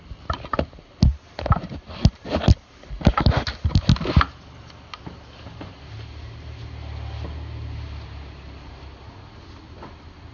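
Phone being handled and set down on a hard surface: a quick series of sharp knocks and clunks through the first four and a half seconds. After that there is only a faint low hum, with a few light taps.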